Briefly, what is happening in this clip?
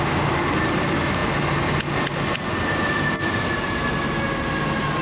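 Open-top bus running through town streets, heard from the upper deck with the engine and a rushing noise of wind on the microphone.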